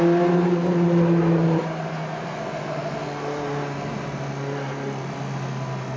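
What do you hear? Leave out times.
Supercar engines, a Ferrari F430 Spider's and a Lamborghini Gallardo's, pulling away from a stop.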